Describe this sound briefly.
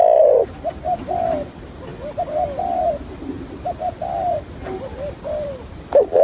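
Spotted dove cooing over and over: phrases of low coos, each note dropping in pitch.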